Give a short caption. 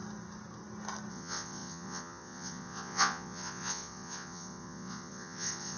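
Thin plastic crinkling and rustling as a folded plastic model-rocket parachute and its plastic bag are handled and unwrapped: irregular crackles.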